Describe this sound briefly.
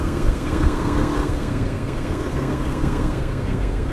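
KTM Adventure motorcycle engine running under way, its note rising and falling with the throttle through the bends, over a steady low rumble of wind and road.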